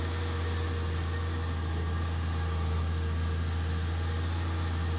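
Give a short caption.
Big diesel tractor engines pulling ploughs under load.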